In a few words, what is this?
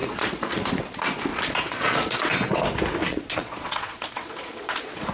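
footsteps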